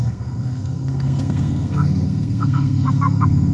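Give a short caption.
Chickens clucking softly close to the ground.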